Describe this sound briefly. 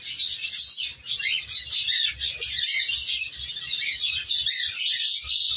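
Many cage birds chirping and chattering at once, a dense run of short, high, overlapping calls.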